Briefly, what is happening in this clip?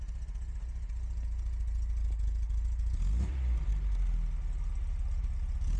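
1973 MGB GT's 1.8-litre straight-four (B-series) running through its original exhaust.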